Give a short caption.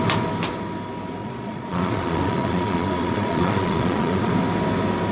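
Steady mechanical hum of a running kitchen appliance with a thin constant whine.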